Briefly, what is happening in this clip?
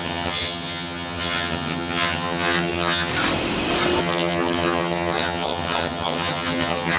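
Mutton and tomatoes frying in a metal karahi wok over a gas flame, with repeated clinks and scrapes of a metal ladle stirring against the pan over a steady hiss.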